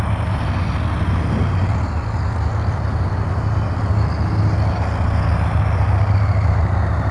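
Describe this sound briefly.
Electric motor of a radio-controlled car whining, its pitch rising and falling again and again as the throttle changes.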